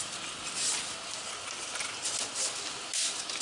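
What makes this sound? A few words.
knocking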